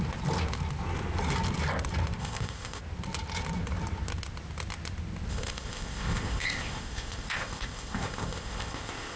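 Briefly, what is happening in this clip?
Split firewood being loaded into a Kni-co Alaskan sheet-steel woodstove: irregular knocks and clatters of logs against each other and the firebox.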